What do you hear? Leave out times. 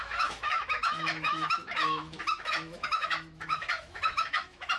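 Fowl clucking in runs of short, low notes, in three bouts, over a dense, continuous chatter of high chirps.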